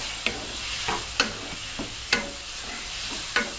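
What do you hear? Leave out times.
Squid rings sizzling in a non-stick wok over high heat, stir-fried with a wooden spatula that scrapes and knocks against the pan. The knocks come scattered through.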